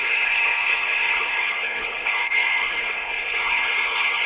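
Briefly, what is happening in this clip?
Model Fairbanks-Morse H10-44 diesel switcher's sound decoder playing a diesel engine sound through its small onboard speaker: a thin, buzzy running note with no bass that shifts in pitch a few times.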